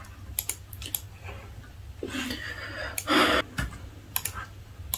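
Scattered mouse clicks and keystrokes on a laptop computer, with a couple of short breaths around the middle, the louder one a little past three seconds in, over a low steady hum.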